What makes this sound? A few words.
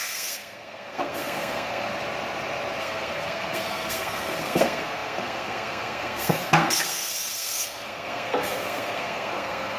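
decapping machine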